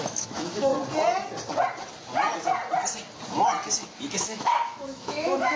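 People's voices with a dog barking.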